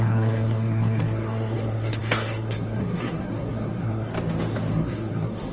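Cardboard shipping box being handled, with brief scrapes and rustles, the loudest about two seconds in, over a steady low hum.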